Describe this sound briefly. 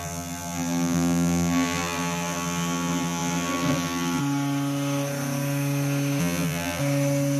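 Desktop CNC router's spindle motor running with a steady hum while its bit mills a wooden tube, with the rasp of the cutter in the wood.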